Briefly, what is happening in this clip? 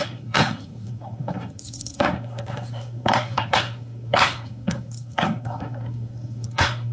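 Silicone pop-it bubbles being pressed, popping in sharp, irregular clicks, often in quick pairs or small runs, with dice now and then rattling in the hand and clattering onto the silicone board. A faint steady low hum sits under it.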